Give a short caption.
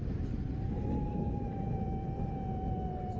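Wind rushing over the camera microphone in tandem paraglider flight. A steady tone of slightly wavering pitch is held through most of it.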